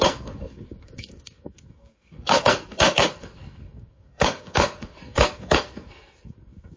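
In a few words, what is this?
handgun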